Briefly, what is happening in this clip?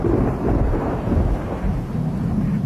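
Sutlej floodwater rushing and churning along a village street, a loud steady rush of water with a heavy rumble underneath.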